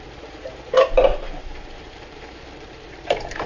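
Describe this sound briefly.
Metal cans and a spoon clinking and scraping against a cooking pan while canned pasta sauce is emptied in and stirred. The clatters come irregularly in clusters, over a faint sizzle of food frying.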